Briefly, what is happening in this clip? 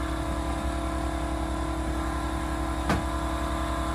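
A steady machine hum of several tones runs throughout, the background noise of the job. Over it come scattered sharp knocks and bangs from carpentry work on a wooden wall.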